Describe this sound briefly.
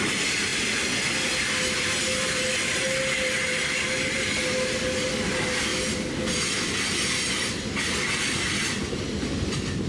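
Freight train cars rolling past: a steady rumble of steel wheels on rail.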